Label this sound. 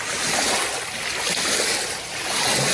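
lake waves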